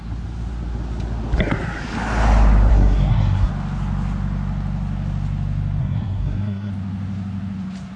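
A motor vehicle's engine running nearby with a steady low hum, loudest about two and a half seconds in and dying away near the end. There is one sharp click about one and a half seconds in.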